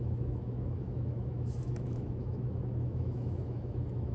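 A steady low hum, with a few faint ticks of paper trading cards being handled and swapped about two seconds in and again later.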